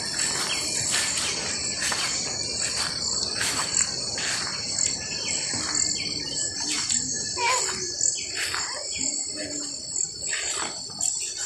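Steady, high-pitched chorus of insects chirring in the surrounding vegetation. A short pitched call falling in pitch comes just after the start, and another about seven and a half seconds in.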